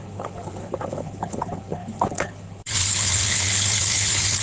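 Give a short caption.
Kitchen knife cutting taro on a plastic cutting board, heard as scattered knocks and clicks.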